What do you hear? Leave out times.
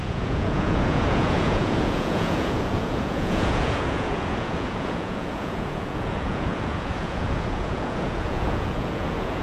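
Wind blowing on the microphone over choppy sea water breaking into whitecaps: a steady rushing noise with a low rumble.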